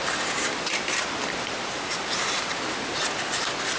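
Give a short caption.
Folded paper crinkling and rustling in the hands as origami shuriken modules are slotted together: scattered sharp crackles of stiff creased paper at irregular intervals over a faint rustle.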